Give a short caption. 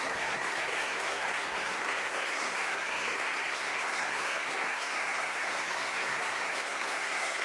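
Audience applauding steadily and without a break, the dense clapping echoing in a church.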